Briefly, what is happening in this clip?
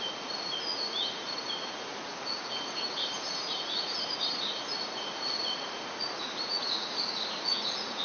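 A small bird singing in the background: bouts of rapid, high-pitched repeated notes.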